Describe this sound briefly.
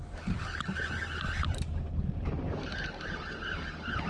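A spinning reel being cranked to wind a fish up from deep water, its gears whirring in spells.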